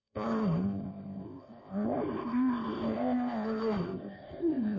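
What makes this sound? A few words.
lion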